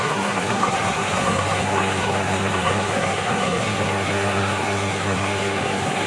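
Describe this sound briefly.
Kubota DC-70 rice combine harvester running steadily under load while it cuts and threshes rice: a continuous diesel engine hum mixed with the clatter of its cutting and threshing machinery.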